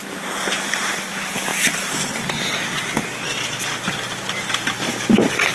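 Soft scuffling and rustling of a cat wrestling a catnip toy on carpet, with small scattered ticks. Near the end come a few loud, sudden knocks.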